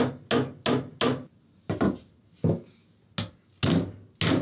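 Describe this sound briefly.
Hammer driving nails into pine trim boards.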